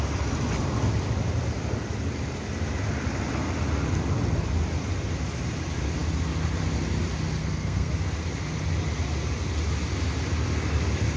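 Floodwater of a swollen river in spate rushing past steadily, a continuous low rumbling noise, with car traffic mixed in.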